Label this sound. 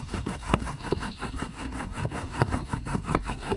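bow drill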